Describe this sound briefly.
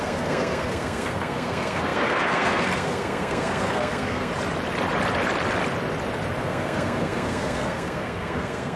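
Waterside ambience of a passing container ship.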